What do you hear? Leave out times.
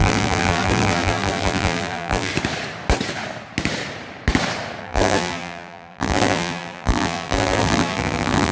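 Army rifles firing at pop-up targets on a firing range.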